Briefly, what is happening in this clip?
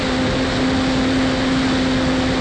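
ParkZone T-28 model plane's electric motor and propeller giving a steady whine, heard from an onboard camera with wind rushing over its microphone.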